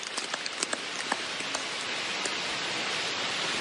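Golf gallery applauding a holed putt. Separate claps at first merge into steady, slightly swelling applause.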